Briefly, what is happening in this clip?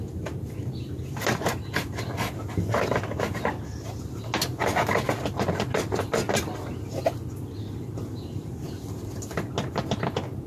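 Plastic radiator fan shroud being tugged and wiggled against the radiator, knocking and rattling in irregular clusters of sharp clicks. It won't come free because zip-tied transmission cooler lines are holding it down.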